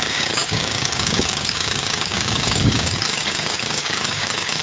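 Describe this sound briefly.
Corded electric demolition hammer (breaker) hammering its chisel bit into the ground, a loud, steady, rapid hammering.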